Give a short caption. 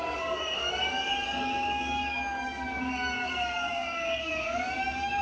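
A siren wailing.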